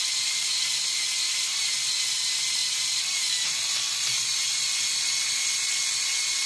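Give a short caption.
Lego Technic 8258 crane truck's motor and plastic gear train whirring steadily as the crane boom moves.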